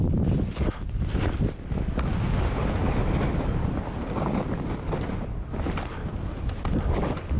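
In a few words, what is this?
wind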